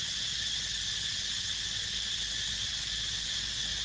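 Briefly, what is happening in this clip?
Steady drone of insects in the trees, with a low rumble underneath.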